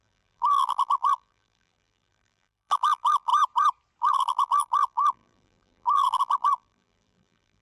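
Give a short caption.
Zebra dove calling.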